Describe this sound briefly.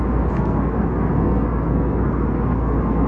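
Steady drone of the Airbus A320's engines and cabin air, heard inside the passenger cabin, with a few faint rustles and ticks of magazine pages being turned.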